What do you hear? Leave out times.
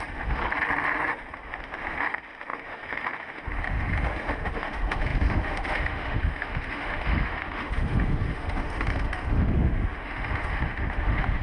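Mountain bike riding a rocky dirt trail: wind rushing over the microphone, with tyres and frame rattling over loose stones.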